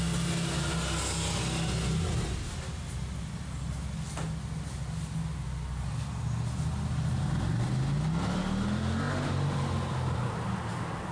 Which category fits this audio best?
Soundscapes > Indoors